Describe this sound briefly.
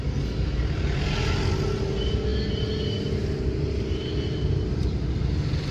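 Steady low rumble of a car's engine and tyres heard from inside the cabin while driving.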